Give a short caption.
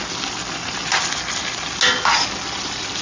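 Minced chicken and eggplant being stirred in a frying pan over a faint steady sizzle, with irregular sharp clacks of the utensil against the pan.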